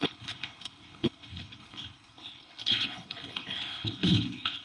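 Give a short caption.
Small clicks of screwdriver work as an amplifier board is screwed down into its cabinet, with faint chirping in the background.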